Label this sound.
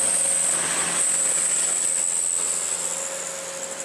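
truck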